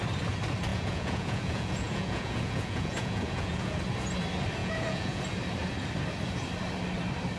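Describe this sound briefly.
A freight train's empty coal gondolas rolling past at steady speed: a continuous rumble with the clickety-clack of steel wheels over the rail joints.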